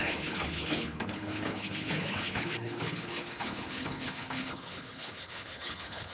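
Styrofoam block being hand-sanded smooth with an abrasive hand tool: a steady scraping rub of repeated strokes as the foam is shaped.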